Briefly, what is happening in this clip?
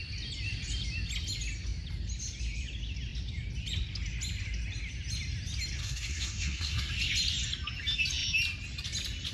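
Many wild birds chirping and calling over one another, with a low steady rumble underneath.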